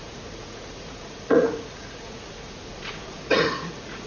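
Two darts thudding into a dartboard, about two seconds apart; each is a short, sharp hit that fades quickly, and the first is the louder.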